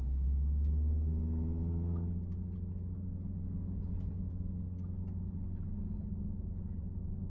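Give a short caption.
Peugeot 106 Sport's 1.4-litre eight-valve four-cylinder engine heard from inside the cabin, running under load at fairly even revs.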